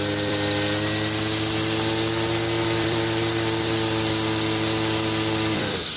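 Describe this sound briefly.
Echo 315 31cc two-stroke, air-cooled brush cutter engine held at high revs with the throttle open, steady with a slight rise in pitch, just after its carburettor fuel screw has been adjusted.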